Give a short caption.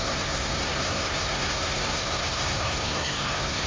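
Curry powder frying in hot oil in a pot, a spoon stirring it with light clicks.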